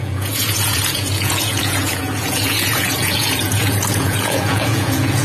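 Water pouring steadily from a jug into a pot of soaked lentils, chopped vegetables and spices, starting a little under half a second in. A couple of light knocks near the end.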